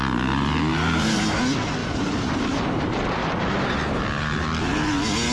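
Motocross dirt bike engine revving hard under the rider, its pitch climbing and dropping several times as the throttle is worked and the gears change, over wind and track noise.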